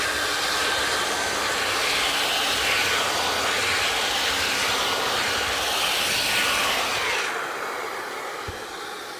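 Handheld belt sander running on a wooden board with a vacuum hose drawing dust from its port. The noise starts to fall about seven and a half seconds in and fades away as the machine winds down.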